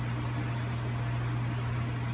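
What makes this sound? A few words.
machine hum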